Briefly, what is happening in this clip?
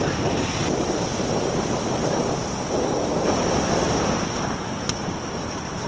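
Go-kart engine running under load as the kart laps the track, heard onboard, with other karts' engines around it.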